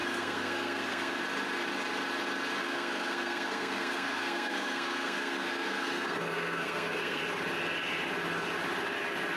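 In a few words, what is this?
milling machine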